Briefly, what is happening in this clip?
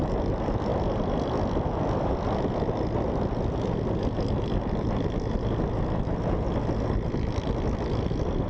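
Steady wind rush buffeting the microphone of a scooter riding at speed, mixed with the scooter's engine running.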